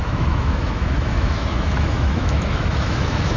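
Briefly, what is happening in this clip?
Clicks and knocks of a car's door and trunk lid being handled over a steady low rumble.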